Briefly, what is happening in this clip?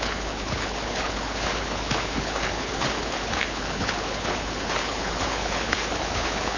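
Steady rain falling in woodland, with scattered sharp ticks of heavy drops landing close by.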